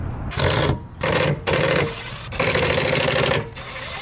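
Cordless impact driver hammering on the screws of a bus headlight panel in four bursts, the last and longest lasting about a second.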